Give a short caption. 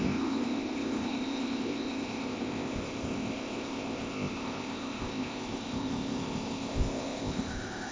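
Honiture Q5 robot vacuum cleaner running in spot-cleaning mode on a rug.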